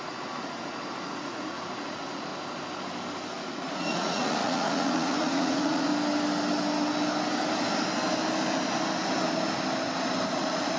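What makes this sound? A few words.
garbage truck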